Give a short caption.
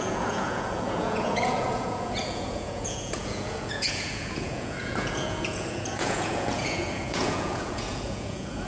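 Badminton rackets striking a shuttlecock in rallies: sharp, irregular cracks and shoe thuds on the court, over indistinct voices from the players, all echoing in a large indoor hall.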